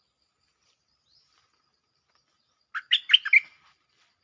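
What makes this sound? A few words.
bulbul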